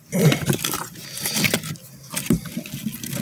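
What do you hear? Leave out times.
Bark slabs, wood pieces and loose moss substrate being shifted and scraped by hand, a run of irregular rustles, scrapes and small knocks with a couple of short pauses.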